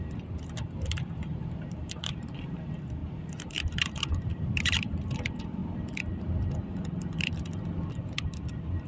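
A vehicle's engine running with a steady low hum, with light jangling and clicking rattles over it.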